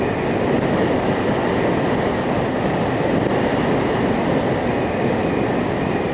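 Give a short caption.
Motorcycle under way on the road: steady wind rush and road noise with the engine running beneath it, and a faint steady high whine.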